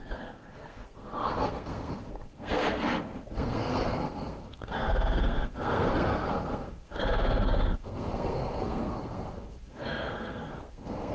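A person breathing close to the microphone in irregular breaths. Two heavier breaths, about halfway through and again a couple of seconds later, buffet the mic with a low rumble.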